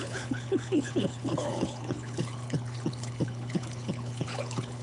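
Water trickling and dripping in a hot tub, small drips about three a second over a steady low hum.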